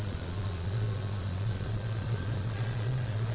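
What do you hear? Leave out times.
WDP4D diesel-electric locomotive's two-stroke V16 engine roaring under power at the head of the train, a steady low drone over the running noise of the wheels on the rails.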